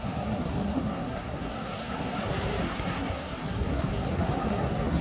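Ocean surf breaking and washing up the beach, a steady rush, with wind rumbling on the microphone.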